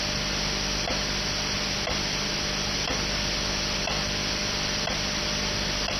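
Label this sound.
ticking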